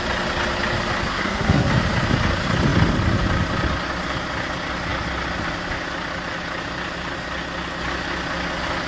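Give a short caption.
Volvo FMX 460's 13-litre straight-six diesel idling steadily.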